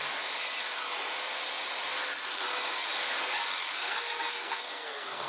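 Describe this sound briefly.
Corded electric drill with an 8mm high-speed steel bit running at a steady whine while it cuts into a narrowboat's steel deck to widen an existing hole; slow, hard going.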